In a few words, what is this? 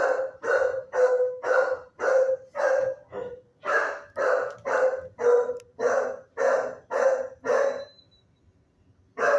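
dog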